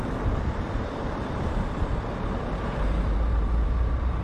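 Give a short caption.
A car driving on city streets: steady road noise from the tyres and engine.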